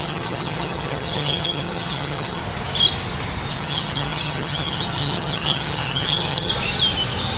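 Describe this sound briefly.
Outdoor ambience.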